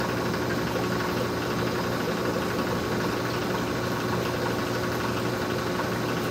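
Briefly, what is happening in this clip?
Aquarium filter and pump equipment running: a steady electric hum with an even hiss of circulating water.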